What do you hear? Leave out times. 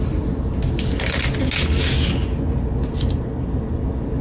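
Paper planner sticker peeled and pressed down onto a planner page.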